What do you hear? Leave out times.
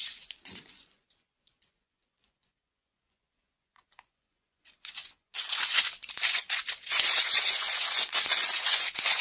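Thin plastic candy wrapper crinkling and tearing as a lollipop is unwrapped by hand.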